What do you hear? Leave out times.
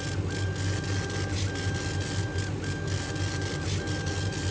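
Laser engraver running while it engraves a beech wood plate.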